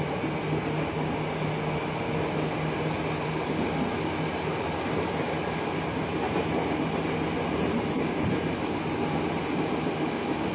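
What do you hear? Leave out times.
Running sound of a Tokyu 8500 series electric motor car with Hitachi traction motors, heard from inside the passenger cabin: a steady rumble of wheels and motors on the rails.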